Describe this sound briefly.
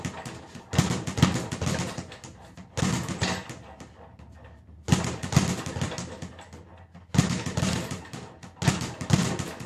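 Speed bag being punched, the leather bag rattling rapidly against the rebound platform in runs of fast strikes broken by several short pauses.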